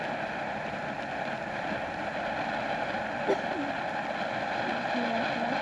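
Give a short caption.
Miracle animal-themed firework fountain spraying with a steady hiss.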